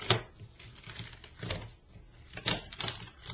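Plastic tiles of a Rubik's Master Magic folding puzzle clacking against each other as the puzzle is flipped and folded by hand: a run of sharp, uneven clacks, one or two a second.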